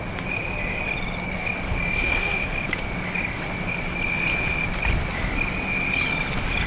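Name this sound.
cricket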